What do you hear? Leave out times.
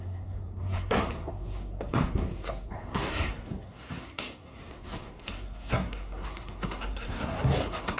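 Paper and card items (comic, trading cards, bookmark) being handled and pushed into their packaging: irregular rustling with scattered taps and clicks.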